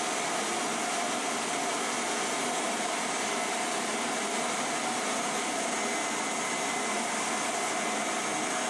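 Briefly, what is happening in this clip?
Vacuum cleaner running steadily: an even, unbroken rushing hiss, with a faint steady whine underneath.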